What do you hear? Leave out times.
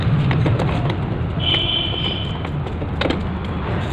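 Scattered metal clinks as a loose motorcycle rear sprocket and spanners are handled, over a steady low background hum.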